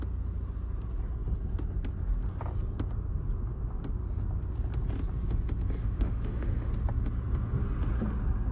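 Car driving, heard from inside the cabin: a steady low engine and road rumble with a few faint ticks.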